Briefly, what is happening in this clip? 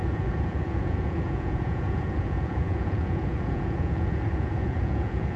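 Diesel engine of a JR Hokkaido KiHa 261 series 5000-subseries railcar, recorded aboard the car, droning steadily at an unchanging pitch with a heavy low rumble.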